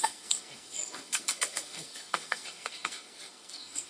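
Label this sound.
dog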